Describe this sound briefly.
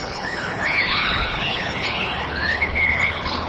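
Many small birds chirping and singing, overlapping calls throughout, over a steady background hiss.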